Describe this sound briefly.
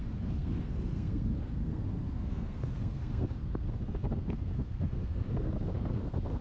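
Wind buffeting the microphone of a camera on a moving car: a loud, continuous low rumble with rapid fluttering gusts.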